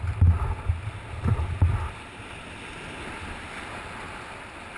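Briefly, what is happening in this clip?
Whitewater rapids rushing steadily around a kayak as it runs downstream.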